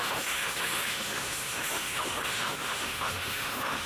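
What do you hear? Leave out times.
Oxy-fuel torch flame hissing steadily as it heats a steel threaded rod for bending around a pipe.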